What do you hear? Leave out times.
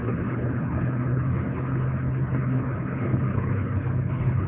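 Steady engine hum and tyre-and-road noise heard from inside a moving vehicle, even throughout.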